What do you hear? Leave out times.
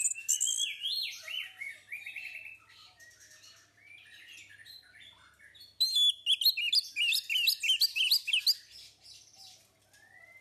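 Orange-headed thrush (anis merah) singing.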